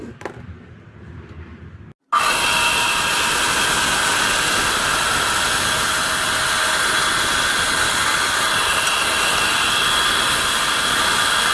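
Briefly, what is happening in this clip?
Band saw running and cutting through a block of Douglas fir 4x4, a loud, steady whine with a few fixed tones.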